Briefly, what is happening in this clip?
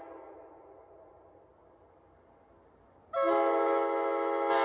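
Nathan Airchime K5LA five-chime locomotive air horn on a pickup's roof blowing a steady chord in two long blasts.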